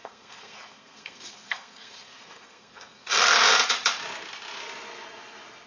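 Weider home gym working under load during a chest-fly rep: the cables and pulleys running with soft rubbing and small clicks, and one loud rasping burst about three seconds in that lasts under a second.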